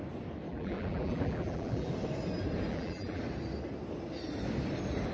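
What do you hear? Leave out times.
Freight train cars (autoracks and a boxcar) rolling past close by: a steady, loud rumble and rattle of steel wheels on the rails, with irregular clanks.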